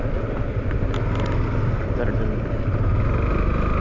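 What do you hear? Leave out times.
Motorcycle being ridden at steady road speed: the engine runs under a continuous rush of wind on the microphone.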